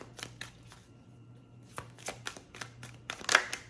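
A tarot deck being shuffled by hand, packets of cards flicked and tapped together in quick runs, with a pause about a second in and the loudest rustle about three and a half seconds in. A faint steady hum lies underneath.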